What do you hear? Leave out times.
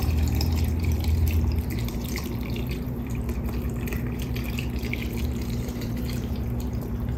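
Hot sugar syrup poured slowly from a pot into a glass jar packed with apples: a quiet trickle and drips of liquid.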